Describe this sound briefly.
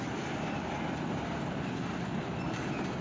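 Freight train cars rolling past: a steady rumble and clickety-clack of steel wheels on rail, with brief faint wheel squeals.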